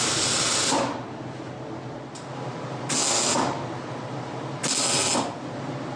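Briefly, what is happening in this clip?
Wire-feed (MIG) welding arc crackling on steel in a string of welds.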